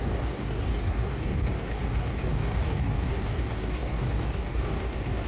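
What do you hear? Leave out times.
Farm King grain auger running steadily as it carries wheat up into a steel grain bin.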